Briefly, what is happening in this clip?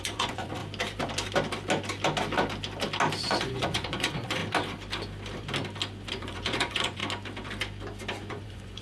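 Small irregular metal clicks and taps of a screwdriver working at the expansion-slot cover of a PC case.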